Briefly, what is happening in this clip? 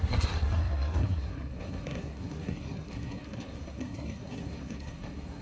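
Intermodal container freight train's wagons rumbling past on the track, with scattered clicks.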